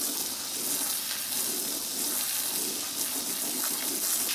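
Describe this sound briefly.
Water jetting from a garden hose's trigger spray nozzle onto gravel and a paintbrush, a steady hiss as white paint is rinsed out of the brush.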